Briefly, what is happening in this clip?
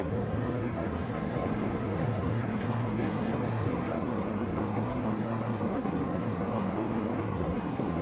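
Brush-type automatic car wash running around a vehicle: a dense, steady wash of water spray and cloth brushes over the body on top of a machinery hum.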